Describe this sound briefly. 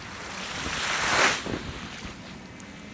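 Small sea waves washing and lapping in shallow water at the shoreline.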